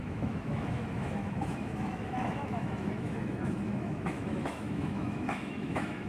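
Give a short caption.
Passenger coaches of a moving train running over the rails with a steady rumble, the wheels clicking over rail joints at irregular intervals.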